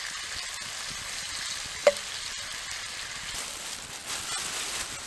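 Meat and a butter-and-A1 sauce sizzling faintly and steadily in a cast iron skillet over campfire coals, with a single short metallic clink about two seconds in.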